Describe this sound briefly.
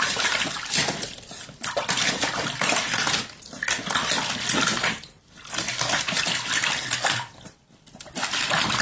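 Schipperke puppy splashing in a shallow plastic tub of water, pawing and biting at it in repeated bursts with short pauses.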